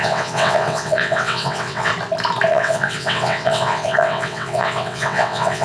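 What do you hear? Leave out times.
Filtered water streaming steadily from a hand-squeezed Sawyer Squeeze filter into a plastic cup, a continuous splashing trickle as the cup fills.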